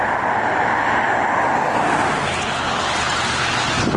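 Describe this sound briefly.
Road traffic: cars passing at speed.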